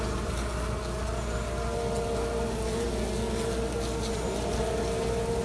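Steady hum of a large honey bee colony, thousands of bees crowded over exposed brood comb.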